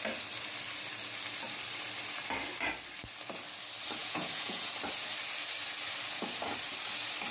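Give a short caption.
Onions and chopped tomatoes sizzling in oil in a metal karahi, stirred with a wooden spatula that scrapes and knocks against the pan again and again.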